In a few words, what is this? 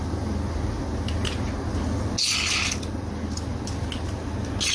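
aerosol spray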